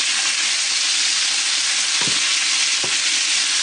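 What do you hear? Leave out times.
Steady sizzling hiss of food frying in a pan, with a few faint light taps.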